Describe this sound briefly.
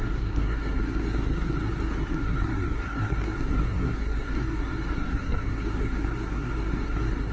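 Motorcycle engine running steadily while riding along a dirt road, heard from the rider's seat.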